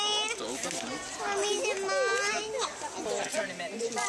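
Children's voices calling and chattering, with one long high-pitched call at the very start and more short calls about two seconds in.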